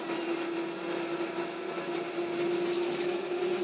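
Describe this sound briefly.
Škoda 15Tr trolleybus accelerating, heard from inside: the traction motor's whine slowly rises in pitch and grows louder over road noise, with a few light rattles.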